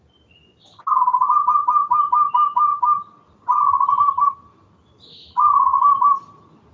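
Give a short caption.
Zebra dove (perkutut) cooing: four rolling phrases of quick staccato notes.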